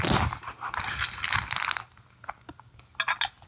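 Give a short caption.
Hands handling a hollow-handle survival knife, with rustling and scraping.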